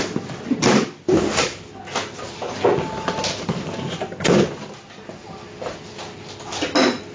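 Plastic packing straps around a cardboard box snapping as they are cut with a knife: sharp snaps about a second in and again midway, with cardboard scraping and handling in between, and another sharp snap near the end.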